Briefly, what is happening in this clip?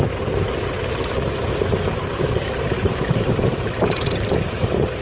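1957 Nuffield Universal DM4's 3.1-litre four-cylinder diesel engine running steadily under load while the tractor pulls a two-furrow mounted plough through the soil, with scattered clicks and rattles over the engine.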